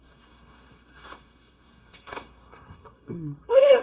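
Noodles slurped twice. Then a short low hum and a loud, high-pitched wordless vocal sound from a diner mid-mouthful, rising and falling in pitch near the end.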